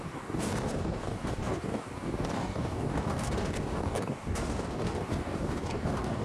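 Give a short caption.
Loud wind rush buffeting the microphone held out of the side of a fast-moving express train, with the train's running noise on the rails beneath it.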